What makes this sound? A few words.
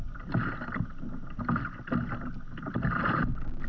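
water lapping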